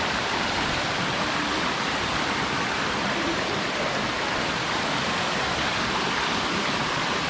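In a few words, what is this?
waterfall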